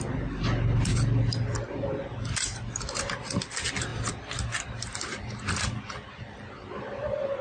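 Irregular small clicks and taps of fingers handling a laptop's internal cables and plastic parts during disassembly, with a brief low rumble about half a second in.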